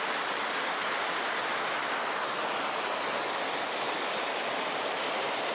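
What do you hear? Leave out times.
Mountain stream rushing over rocks and small cascades.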